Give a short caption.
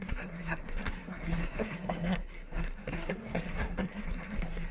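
Kiteboard planing over choppy water, heard through a camera mounted on the board: a steady rush of water and a heavy low rumble, broken by frequent sharp slaps and knocks as the board hits the chop.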